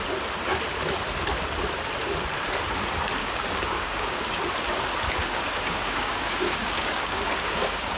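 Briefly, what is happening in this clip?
Steady rush of a small rocky stream flowing fast over stones, with scattered light clicks and ticks on top.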